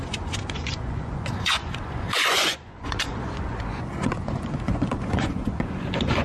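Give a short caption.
Masking tape being pulled off the roll in a series of short ripping rasps.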